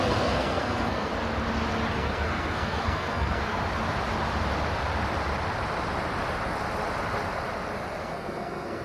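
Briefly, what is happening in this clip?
Sulzer diesel engine of an LDE2100 (060-DA) diesel-electric freight locomotive running with a deep rumble, mixed with the noise of the train.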